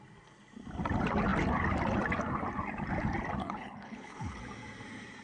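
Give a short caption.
Scuba diver breathing through a regulator underwater.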